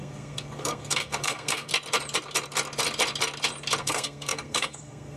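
A quick, irregular run of small metal clicks, about five a second, as a control cable's threaded end and its jam nuts are worked by hand into a steel bracket. The clicks start about half a second in and stop about a second before the end.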